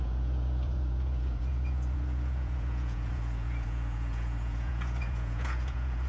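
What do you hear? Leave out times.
Bobcat skid-steer loader's diesel engine running steadily while backfilling a trench.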